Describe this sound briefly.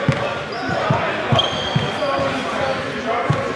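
Indistinct talking of players and officials in a gymnasium, with a basketball bouncing on the hardwood floor again and again, the sounds echoing in the hall.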